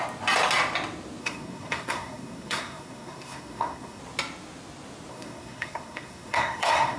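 Small hard clicks, knocks and scrapes of a plastic-and-metal 2.5-inch external drive case and SSD being handled and fitted together, with the loudest clicks about six and a half seconds in as the drive snaps into place.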